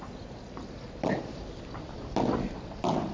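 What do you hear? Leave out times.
Padel ball play: a few faint taps.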